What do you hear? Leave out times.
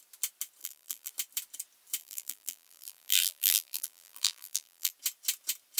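Kitchen knife chopping boiled potatoes and carrots on a thin cutting board.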